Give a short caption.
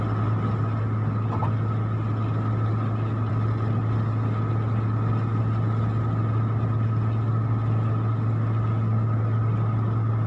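Steady engine and road drone inside a vehicle cruising at highway speed: a constant low hum with a fainter steady whine above it and an even rush of tyre and wind noise.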